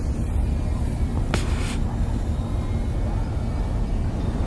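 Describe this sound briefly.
Gusty wind buffeting the microphone, a steady low rumble.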